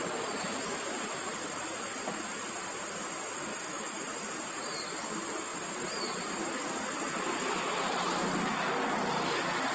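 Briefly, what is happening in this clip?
Insects shrilling steadily on a high, even pitch over a constant outdoor hiss.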